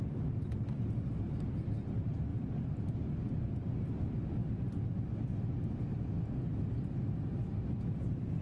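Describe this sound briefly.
Steady cabin noise of an Airbus A350-900 in its climb, a low drone from its Rolls-Royce Trent XWB engines and the airflow.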